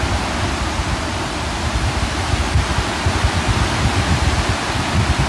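Steady rushing wind noise, with irregular low rumbles from wind buffeting the microphone that come more often in the second half.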